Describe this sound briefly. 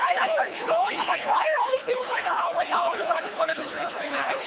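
People talking: close-up conversation mixed with the chatter of a crowd, several voices overlapping without a pause.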